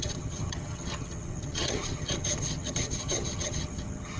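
A 3/4-inch wood chisel pared by hand pressure through a groove in a board: a run of short scraping strokes and small clicks as chips break away, with one louder stroke about halfway through.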